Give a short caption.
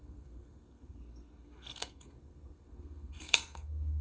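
Scissors snipping through wrapped yarn loops on a cardboard pom-pom template: about eight separate sharp cuts at uneven intervals, over a low steady hum.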